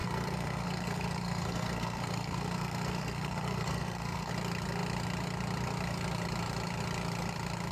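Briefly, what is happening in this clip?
Engine-driven rice threshing machine running steadily with an even, rapid beat while rice sheaves are fed into its drum.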